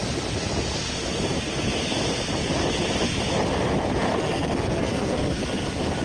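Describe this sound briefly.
Airbus A380 jet engines running at low taxi thrust as the airliner lines up on the runway.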